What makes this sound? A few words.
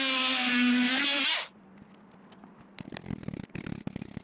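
power hammer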